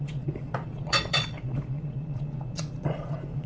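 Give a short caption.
Metal cutlery clinking on a ceramic dinner plate.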